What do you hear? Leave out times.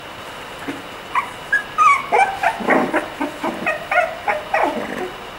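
Sealyham terrier puppy whimpering and yipping in a run of short, high calls that bend in pitch.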